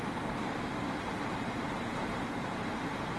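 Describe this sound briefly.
Blizzard wind blowing hard and steadily.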